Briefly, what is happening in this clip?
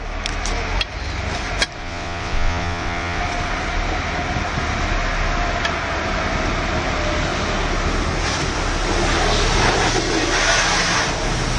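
Automatic car wash heard from inside the car's cabin: a steady hum of wash machinery and water spraying over the body.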